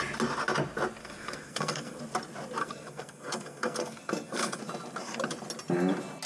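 Irregular clicking and rattling of a long tubular faucet-mounting wrench as it is turned on the faucet's mounting nut under the sink. A steady pitched sound comes in near the end.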